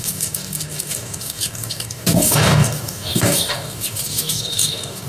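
Wet hands scrubbing raw chicken wings with salt in a stainless steel sink: squelching, crackling and splashing, with two louder splashes about halfway through.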